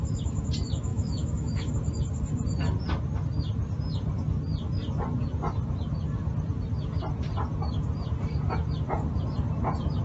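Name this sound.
peeping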